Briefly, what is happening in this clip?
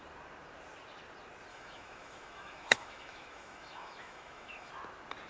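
Golf wedge striking balls on short chip shots.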